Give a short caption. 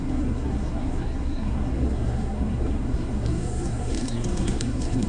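Small birds chirping over a steady low rumble.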